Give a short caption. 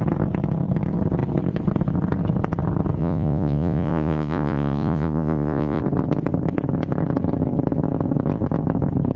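Delta IV Heavy rocket's three RS-68 engines during ascent: a steady, deep rumble with dense crackling throughout.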